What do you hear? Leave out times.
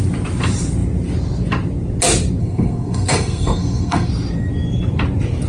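Indoor hall ambience: a steady low room hum with scattered sharp clicks and knocks.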